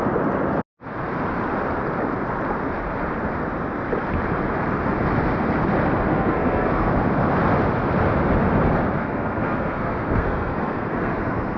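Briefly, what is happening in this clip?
Rushing whitewater of a river rapid churning around a kayak, a steady loud rush.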